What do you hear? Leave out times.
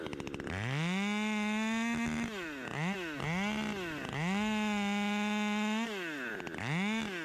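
Top-handle two-stroke chainsaw starting abruptly and being revved repeatedly.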